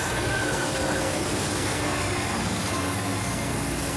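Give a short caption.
Eastbound Norfolk Southern freight train approaching and passing, led by an SD40E, a GP38-3 and an SD70M diesel-electric locomotive.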